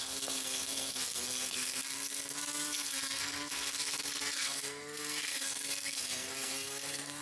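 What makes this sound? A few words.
grass trimmer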